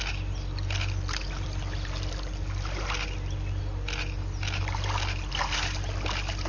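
River water splashing and sloshing in repeated short splashes as a large crocodile rises out of the shallows, over a steady low hum.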